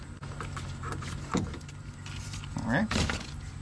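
Plastic wiring-harness connector of a truck's door mirror being unplugged: one sharp click about one and a half seconds in, with a few fainter clicks and rustles around it, over a steady low hum.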